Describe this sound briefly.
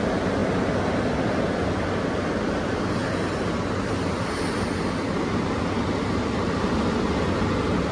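Steady wind and ocean surf, a continuous rushing noise, with wind rumbling on the phone's microphone.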